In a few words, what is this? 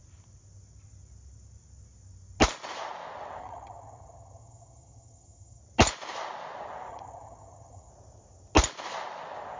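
pistol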